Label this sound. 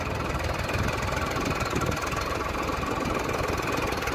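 tractor engine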